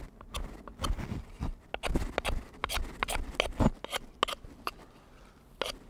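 Knife blade scraping the factory lacquer off a small hatchet's wooden handle: sharp scraping strokes in quick, uneven succession, a few a second, with some duller knocks from handling.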